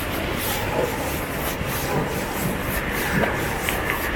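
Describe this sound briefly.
Footsteps of a person walking on a park path, faint repeated scuffs, over a steady low background noise.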